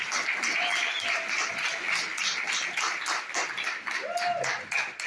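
Audience applauding, dense rapid clapping that thins out and dies away near the end, with a few voices among it.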